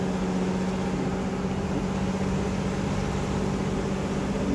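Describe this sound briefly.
Intercity bus engine running steadily at cruising speed, heard inside the cabin as an even low drone, over a steady hiss of rain and wet road.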